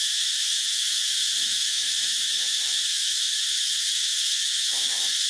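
Loud, steady chorus of forest insects, a high even drone. Faint short calls come through underneath twice, around the middle and again near the end.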